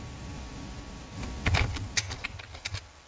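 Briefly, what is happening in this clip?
Scattered faint clicks and taps at a computer desk.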